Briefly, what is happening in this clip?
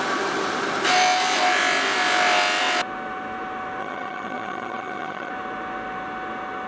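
Metal scabbard chape being polished against a spinning cloth buffing wheel on a bench motor: a loud rubbing hiss over the motor's steady whine, with short breaks as the piece is shifted.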